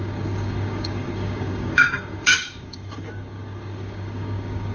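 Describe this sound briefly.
Pot of pelmeni boiling with a steady bubbling hiss, while a metal skimmer knocks against the stainless steel pot in sharp clinks now and then, several coming in quick pairs.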